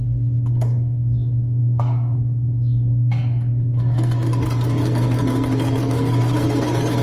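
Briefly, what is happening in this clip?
Singer Featherweight sewing machine stitching a seam.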